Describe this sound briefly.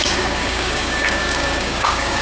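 Metal strainer and ladle clinking against an aluminium soup pot and a bowl as noodle soup is dished up, four sharp clinks over a steady hiss from the steaming broth.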